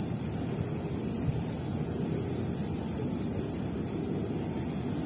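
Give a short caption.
Crickets chirping in a continuous high-pitched chorus, unbroken throughout, over a low rumble of background noise.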